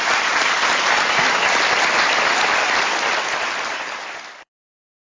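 Audience applauding: steady, dense clapping that eases slightly, then cuts off suddenly near the end.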